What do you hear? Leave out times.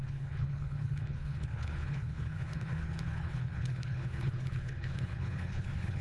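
Rally car driven flat out on a wet stage, its engine running hard under load, the note rising and falling with gear changes, over heavy wind and road noise on an outside-mounted camera. Scattered ticks of spray and grit against the car run through it.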